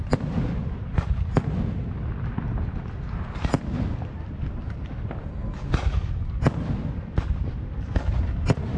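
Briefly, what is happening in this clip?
Fireworks display.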